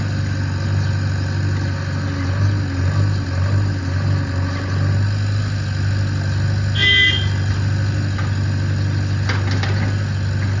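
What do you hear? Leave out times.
A diesel engine running steadily at low revs, an even deep hum with no rise or fall in speed.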